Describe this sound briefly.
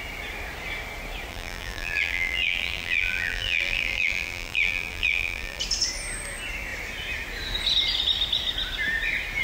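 Birds singing and calling: many short chirps and trills from several birds, scattered throughout, over a faint steady hiss.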